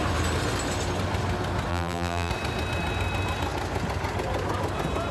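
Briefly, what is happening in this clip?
Farm tractor diesel engines running as tractors drive slowly past one after another.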